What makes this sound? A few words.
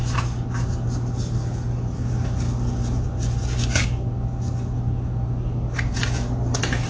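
kitchen handling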